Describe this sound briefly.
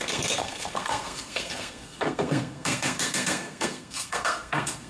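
Irregular clicks, knocks and scraping as PVC pipe fittings with metal hose clamps are handled against a thin stainless steel sheet, some knocks ringing briefly.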